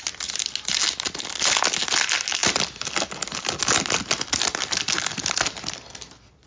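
Baseball card pack wrappers being torn open and crinkled in the hands: dense crackling for about six seconds, then it stops.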